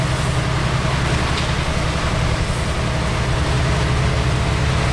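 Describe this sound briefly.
Inside a New Flyer Xcelsior XD40 city bus underway: its Cummins ISL9 diesel engine gives a low drone that changes pitch a couple of times.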